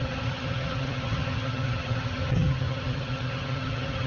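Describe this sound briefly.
Steady electrical mains hum.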